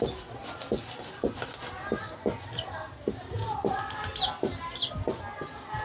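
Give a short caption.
Marker writing on a whiteboard.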